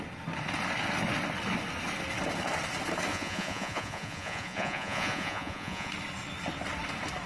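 Excavator demolishing a house: the machine's engine running under repeated sharp cracks and crashes of breaking timber and falling debris.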